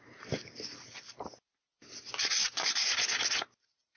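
Dry, scratchy rubbing against a varnished watercolor-paper bracelet piece. It starts with faint light scuffs, then after a short pause comes a denser run of fine scratchy strokes lasting about a second and a half.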